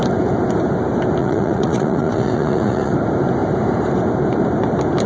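Steady background noise with a faint low hum, and a few soft crinkles from a foil MRE retort pouch as rice and beans are squeezed out onto a foam tray.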